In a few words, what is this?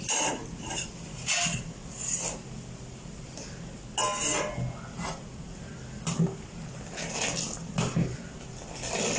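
kitchen utensils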